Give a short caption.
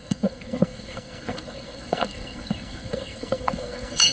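A steel open-end wrench used as a hammer, striking a steel rod driven into a green bamboo pole.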